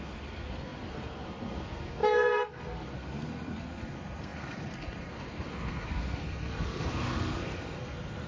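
One short vehicle horn honk, about half a second long, a little over one and a half seconds in, over steady street traffic. The traffic noise swells as a car passes close by around the middle.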